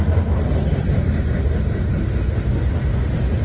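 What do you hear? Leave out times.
Train rolling past for the whole stretch, a steady heavy rumble with the wheels clacking over the rails.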